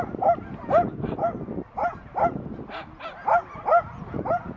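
A dog barking in quick, high-pitched yaps, about three a second, without a break.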